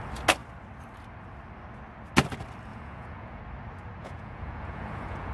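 Two sharp knocks about two seconds apart as engine parts are set down on the bare engine block, over a low steady background hiss.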